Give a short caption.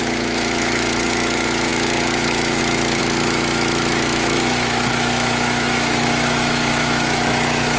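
Small gasoline engine of a tire doubling machine running steadily, its tone shifting a few times as the machine works.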